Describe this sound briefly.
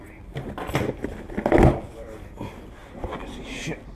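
Hands rummaging through a box of small packaged items.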